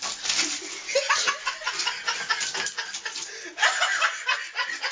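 A person chuckling and snickering, mixed with many quick scraping and knocking noises.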